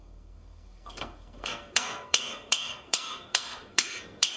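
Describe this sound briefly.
Socket ratchet wrench clicking as a rear shock mounting bolt is run in on a Puch Magnum moped.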